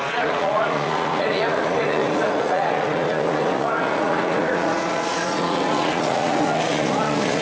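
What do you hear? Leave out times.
Race car engines running on an oval track, a steady multi-tone drone whose pitch rises and falls as the cars circle.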